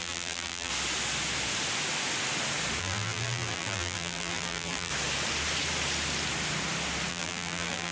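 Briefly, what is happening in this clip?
Steady rushing of floodwater across a street with rain falling, a dense even hiss.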